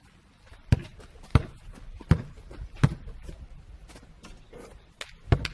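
Basketball being bounced, thrown and caught on a gravel court: about eight sharp knocks and slaps at irregular intervals, with faint footsteps in between.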